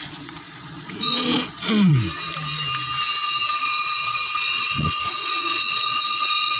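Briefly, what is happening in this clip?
A metal bell ringing.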